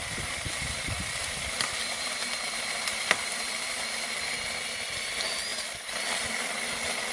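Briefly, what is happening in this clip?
Black+Decker 10-inch electric chainsaw cutting a fallen tree trunk.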